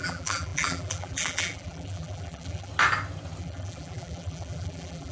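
A metal spoon clicking and scraping against a small ceramic bowl, about six quick taps in the first second and a half as red chili powder is knocked out, then one louder clink about 3 seconds in. A low steady hum runs underneath.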